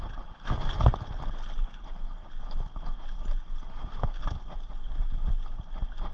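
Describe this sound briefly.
Rocky Mountain Thunderbolt mountain bike rattling over a bumpy forest trail at speed, with many irregular knocks and clatters as the wheels hit roots and bumps. A steady high hum runs underneath.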